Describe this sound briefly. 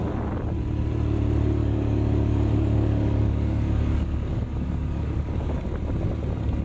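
Motorcycle engine pulling steadily under load up a steep hill.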